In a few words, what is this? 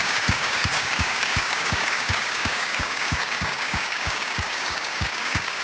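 applause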